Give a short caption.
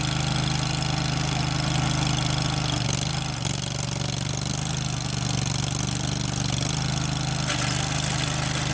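Ditch Witch Zahn R300 trencher's Kohler Command Pro two-cylinder gas engine running steadily at a constant speed.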